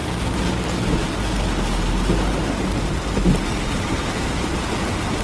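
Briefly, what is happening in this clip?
Heavy thunderstorm rain falling steadily: a constant dense hiss with a low rumble underneath.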